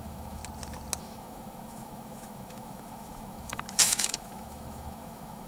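Freezer paper being picked at with tweezers: a few faint clicks, then a short crinkle of paper about four seconds in as the edge of the transfer sheet is lifted. A steady background hum and hiss sits underneath.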